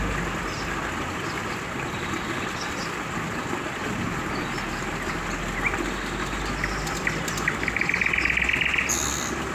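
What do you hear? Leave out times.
Thrush nightingales singing: separate phrases of clicking notes, fast runs of repeated notes and short whistles.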